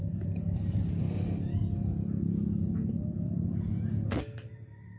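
A single sharp air rifle shot about four seconds in, over a steady low outdoor background.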